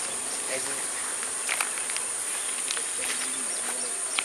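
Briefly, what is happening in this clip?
Insects keeping up a steady, high-pitched buzz, with scattered faint clicks and chirps.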